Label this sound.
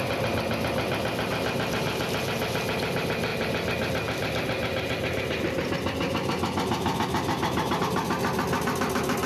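excavator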